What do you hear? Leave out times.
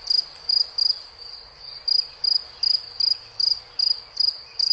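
A cricket chirping steadily.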